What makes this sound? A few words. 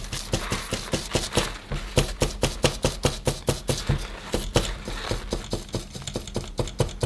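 scrubbing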